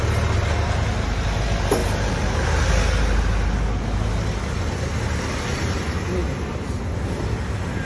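Steady low rumble of motor-vehicle engine and street traffic noise, with a faint click about one and a half seconds in.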